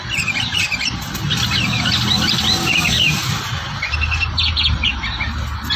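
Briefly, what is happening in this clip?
Small songbirds chirping and twittering in quick runs of short high notes that come in bursts.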